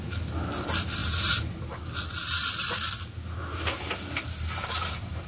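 Straight razor shaving through a lathered full beard: a few faint rasping strokes as the blade cuts the whiskers.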